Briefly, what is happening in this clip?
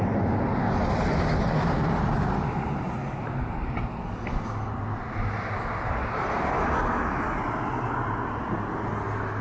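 Road traffic passing.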